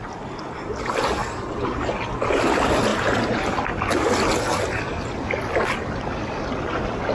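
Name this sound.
surf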